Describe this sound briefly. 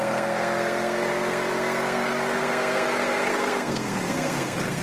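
Aluminum Cobra roadster's V8 engine pulling hard at speed, its pitch rising.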